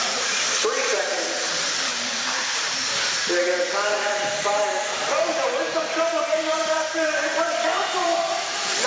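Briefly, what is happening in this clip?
A race announcer talking over a PA, over a steady high hiss from electric RC buggies with 17.5-turn brushless motors running on a dirt track.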